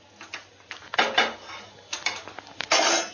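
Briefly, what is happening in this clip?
Wooden spatula scraping and stirring thick jackfruit curry in a metal kadhai, with clinks and clatter of cookware in a few separate bursts.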